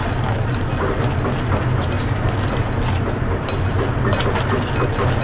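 Steel spoon mixing spice-coated fries in a glass bowl: scattered light clicks and taps of the spoon against the glass, over a low steady hum.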